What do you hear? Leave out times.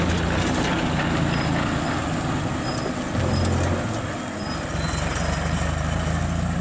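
Diesel engine of a Volvo FM truck working under a 34-tonne lowboy load with an excavator aboard.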